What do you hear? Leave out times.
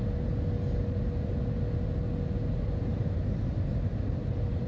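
Airliner cabin noise heard from a window seat: the steady low rumble of the jet engines and rushing air, with a thin steady hum-like tone running through it.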